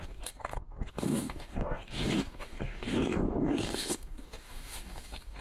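Close-miked slurping and chewing of saucy black bean fire noodles: several noisy slurps, the longest about three seconds in.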